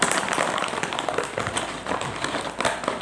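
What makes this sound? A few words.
bread chewing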